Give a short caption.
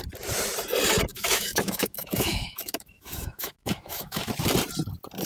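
Polystyrene foam packaging scraping and rubbing as the foam box holding a toy RC excavator is handled, lifted and tipped, in short, irregular scrapes.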